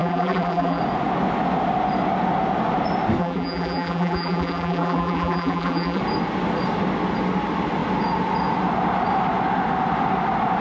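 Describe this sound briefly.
Siemens P2000 light rail car running at speed, heard from inside.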